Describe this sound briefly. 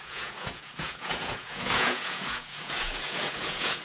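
Paper towel rustling and rubbing as it wipes dirt off an RC monster truck's chassis and shocks.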